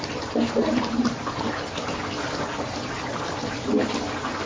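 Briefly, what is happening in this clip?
Thick fish-curry gravy simmering and bubbling in a metal pan on a gas stove: a steady sizzling hiss with small popping bubbles.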